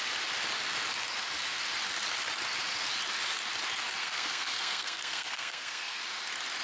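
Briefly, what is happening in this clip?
HO-scale model freight train rolling past close by: a steady rushing clatter of the cars' wheels on the rails.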